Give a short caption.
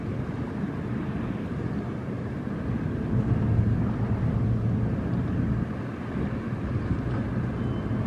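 Marine diesel engines running with a steady low drone, with wind noise on the microphone.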